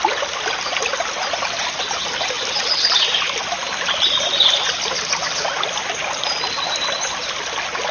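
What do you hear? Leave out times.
Shallow stream trickling and splashing over rocks, a steady rush of water, with short high-pitched chirps in a few clusters.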